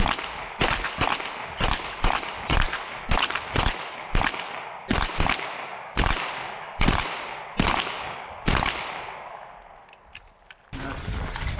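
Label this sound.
pistol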